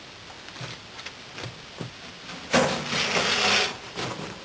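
Footsteps crunching on gravel and brick rubble, with a few light knocks, then a loud rough scraping noise about three seconds in that lasts about a second.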